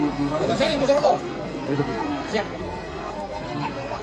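Indistinct men's voices talking close by, loudest in the first second and a half, over the chatter of a surrounding crowd.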